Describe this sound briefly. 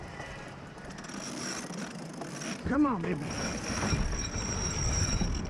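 Wind buffeting the microphone over water rushing past a racing sailboat's hull, with faint crew voices underneath.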